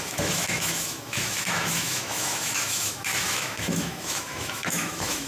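A hand mixing dry flour in a bowl: uneven rustling and scraping strokes, with a few louder ones.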